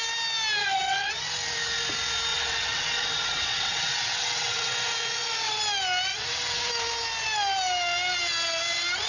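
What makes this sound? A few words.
router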